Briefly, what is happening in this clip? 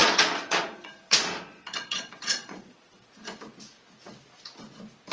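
Steel sockets and hand tools clinking and clattering as they are picked up, set down on a metal bench and fitted onto the axle nut: a scatter of irregular knocks and clinks.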